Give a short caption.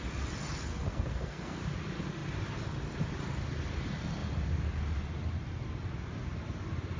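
Steady street traffic noise from passing motorbikes, a continuous low rumble.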